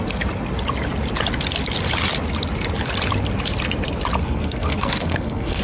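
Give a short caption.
A fast, swollen creek running high after a typhoon, rushing steadily, with frequent short sharp clicks over the flow.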